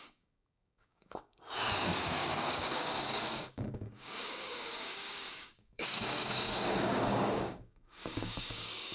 Sound effects > Natural elements and explosions
Inflating balloon and tying knot 1
Subject : A dude Inflating a balloon. Then tying a knot (over two fingers, pinch it, pass the band over) Date YMD : 2025 July 25 Location : Indoors. Rode NT5 with a NT45-o Omni capsule. Weather : Processing : Trimmed and normalised in Audacity.
ballon, Balloon, baloon, blowing, FR-AV2, human, indoor, inflate, Inflating, knot, male, mouth, NT45-o, NT5-o, NT5o, omni, omni-mic, Rode, rubber, Tascam, tying, unprocessed